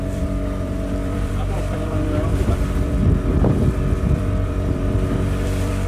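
Small motorboat's engine running steadily under way, a continuous even drone.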